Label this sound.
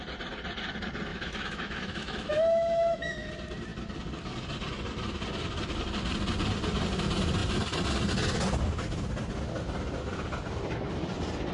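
steam train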